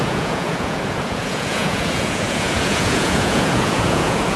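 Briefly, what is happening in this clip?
Ocean surf washing up a shallow sandy beach: a steady wash of small breaking waves, swelling a little as waves run in.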